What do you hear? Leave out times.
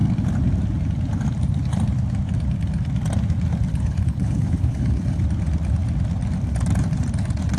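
A long procession of Harley-Davidson V-twin touring and cruiser motorcycles riding past at low speed, one after another, their engines running together in a steady low drone.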